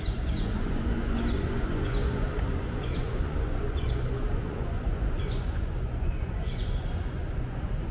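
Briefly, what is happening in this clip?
Steady city traffic rumble.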